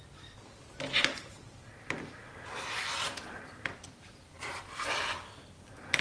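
Rotary cutter rolling along the edge of a clear plastic quilting ruler and slicing through cotton fabric on a cutting mat: several short rasping strokes, with a sharper tap near the end.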